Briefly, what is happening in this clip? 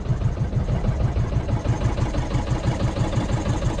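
Engine of a motorized outrigger boat (bangka) running steadily under way, with a regular low beat, and water rushing past the hull.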